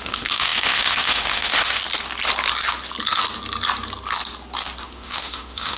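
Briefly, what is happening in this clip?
Crunching of an air-fried rice-paper corn-cheese pizza being bitten and chewed close to the microphone.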